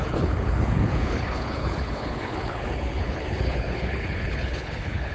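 Antonov An-225's six Progress D-18T turbofan engines running at taxi power as the jet turns onto the runway. A steady jet whine over a low, uneven rumble.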